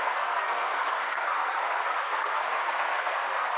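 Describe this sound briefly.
Shallow rocky stream flowing over stones and a small cascade, a steady, even splashing of water with no breaks.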